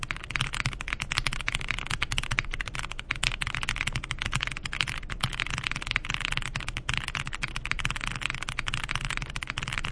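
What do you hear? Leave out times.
Steady fast typing on a Zoom65 V2 mechanical keyboard with lubed and filmed Gateron Oil King linear switches, ABS keycaps, a polycarbonate plate and all its stock foam: a dense, continuous run of keystrokes.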